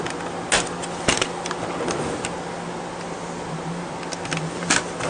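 Plastic CD jewel cases clacking as they are handled: two sharp clicks a little over half a second in and two more near the end.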